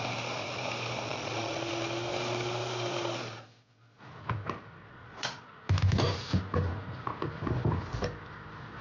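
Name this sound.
food chopper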